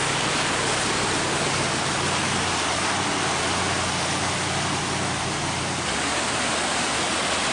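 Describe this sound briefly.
Muddy water rushing and splashing as a 2014 Range Rover Sport wades through a flooded stream.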